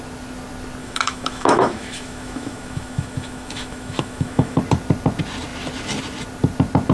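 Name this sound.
espresso machine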